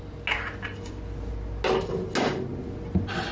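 Kitchenware being handled on a counter: a sharp knock right at the start, then several short clatters and knocks.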